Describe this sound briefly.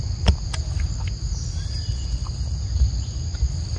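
Steady insect chorus, a shrill drone in two high tones, over a low rumble.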